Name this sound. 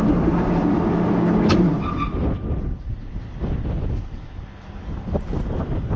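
grain auger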